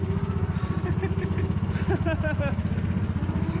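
Go-kart engine idling steadily as a low, fast-pulsing rumble while the kart sits stopped.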